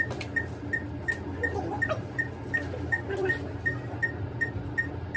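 Operating-room patient monitor beeping with each heartbeat: a short, high beep about every third of a second, over faint clicks and rustling of handling.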